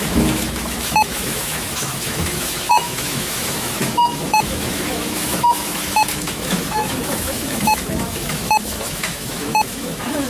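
Grocery checkout barcode scanner beeping as items are scanned: about ten short, single-pitched beeps at uneven intervals over a steady hubbub of store background noise.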